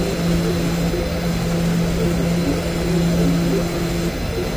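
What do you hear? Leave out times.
VEVOR desktop CNC router engraving plywood.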